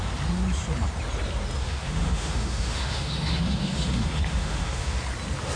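Wind buffeting the microphone outdoors, with a quick run of faint, high clicks about two and a half seconds in.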